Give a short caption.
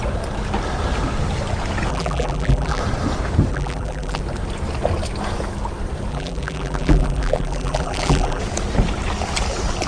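Low steady rumble of wind and water around a small fishing boat, with a faint steady hum and a few light clicks and knocks as the baitcasting rod and reel are handled.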